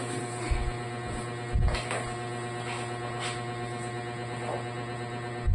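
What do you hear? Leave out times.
Steady electrical hum under light clicks and knocks of plastic dishware being handled and set down on a counter and dish rack.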